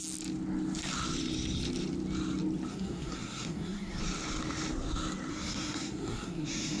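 Fly line hissing through the rod guides and the angler's fingers: one longer hiss near the start, then short rasps about every half second to a second as the line is stripped in by hand on the retrieve. A steady low hum runs underneath.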